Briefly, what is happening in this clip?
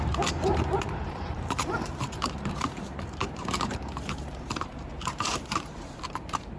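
A horse's hooves clopping at a walk on a concrete path.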